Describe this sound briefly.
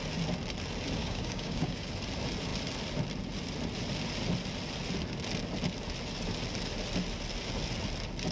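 Heavy rain falling on a car's roof and windshield, heard from inside the cabin: a dense, steady patter with a low rumble underneath.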